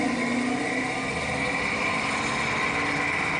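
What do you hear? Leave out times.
A hot rod's engine revs up and pulls away, its pitch climbing with a break at each gear change.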